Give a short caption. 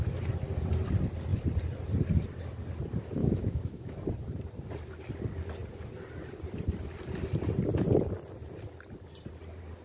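Steady low hum of a houseboat's engine underway, with wind gusting on the microphone and a few light knocks.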